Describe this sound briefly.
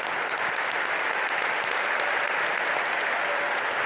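Large audience applauding steadily.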